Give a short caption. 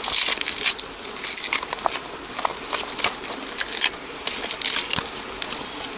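A steady high insect drone throughout.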